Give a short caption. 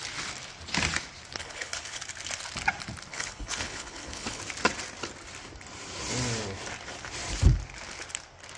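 A vacuum pump in a clear plastic bag is handled: the plastic crinkles and the cardboard box rustles.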